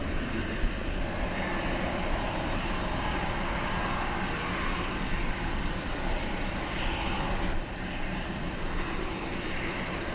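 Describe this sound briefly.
The four GEnx-2B turbofans of a Boeing 747-8F freighter running at low taxi thrust.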